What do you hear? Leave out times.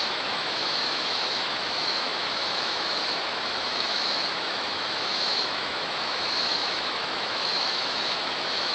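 Outdoor creek-side ambience picked up by a trail camera's microphone: a steady hiss.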